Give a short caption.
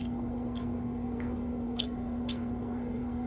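A person chewing food with her mouth closed, with scattered small, sharp mouth clicks, over a steady low hum.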